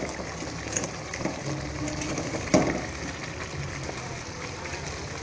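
Gravy bubbling at the boil in a non-stick pan as pieces of fried chicken are dropped into it, with scattered clicks and a sharp knock about two and a half seconds in.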